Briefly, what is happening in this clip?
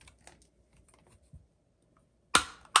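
Scattered small clicks and ticks of a thin metal pry tool working along the seam of a Lexar SL200 portable SSD's plastic enclosure.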